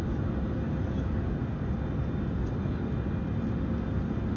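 Airbus A319-100 jet engines heard inside the cabin over the wing during the climb after takeoff: a loud, steady low rumble with a faint hum above it.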